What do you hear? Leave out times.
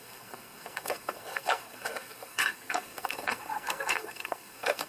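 Hard plastic Playmobil toy parts clicking, tapping and rattling irregularly as jail-cell bars are handled and pushed into place in a plastic building.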